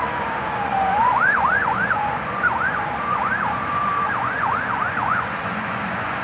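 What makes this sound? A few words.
siren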